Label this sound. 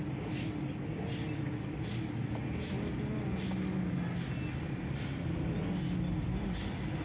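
vehicle engine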